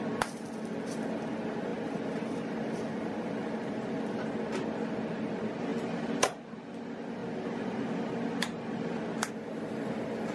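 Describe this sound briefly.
A steady machine hum, with several sharp clicks or taps over it.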